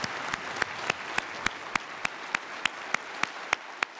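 Parliamentary audience applauding, the scattered clapping settling into rhythmic, synchronised clapping at about three to four claps a second.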